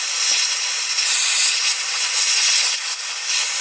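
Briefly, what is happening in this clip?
Oxy-fuel torch flame hissing steadily while heating the threaded area around a seized Allen cap screw to break it loose.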